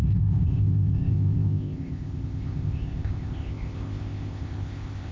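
An engine running with a low, steady rumble, louder for the first couple of seconds and then dropping back somewhat.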